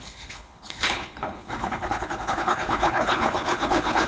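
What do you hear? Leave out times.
Wooden applicator stick rubbing a rub-on transfer down onto a hat box in quick, scratchy back-and-forth strokes. The rubbing comes in two spells.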